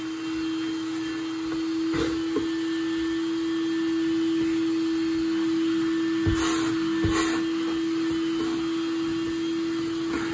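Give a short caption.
Vacuum cleaner running from another room: a steady droning hum.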